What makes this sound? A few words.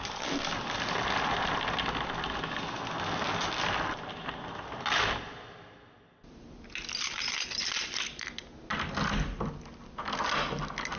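keys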